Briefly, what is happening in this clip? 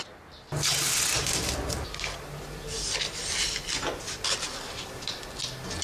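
A drill boring through a stack of handle spacers.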